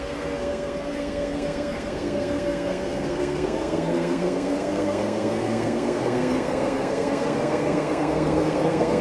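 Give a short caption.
Merseyrail third-rail electric train pulling away, its traction motors whining in several tones that rise slowly and steadily in pitch as it gathers speed, over the rumble of the wheels.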